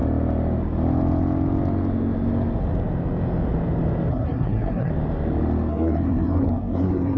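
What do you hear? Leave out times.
Dirt bike engine running under way at speed, with a heavy low rumble beneath the engine note. The note holds fairly steady, with several brief dips where the throttle eases and reopens.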